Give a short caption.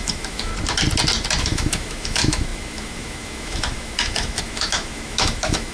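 Computer keyboard typing in short bursts of keystrokes separated by brief pauses, as a command is typed out.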